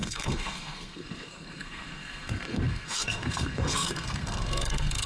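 Light mechanical clicks and ticks from a baitcasting reel and rod being handled, with a sharp click about half a second in. A low rumble builds near the end.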